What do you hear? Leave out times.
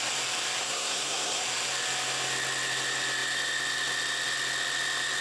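Festool Trion jigsaw fitted with a bi-metal blade cutting steadily through a pine drawer front.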